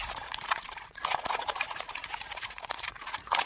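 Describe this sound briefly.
Close-miked eating sounds: chewing, crunching and wet mouth clicks, dense and continuous.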